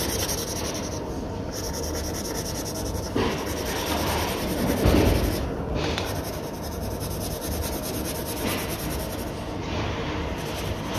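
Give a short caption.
Coloured pencil scratching faintly across paper in repeated shading strokes, with a couple of brief, slightly louder rustles.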